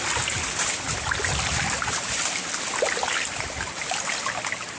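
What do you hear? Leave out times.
Shallow stream water splashing and trickling in irregular bursts as hands and feet work in it, with scattered sharp clicks.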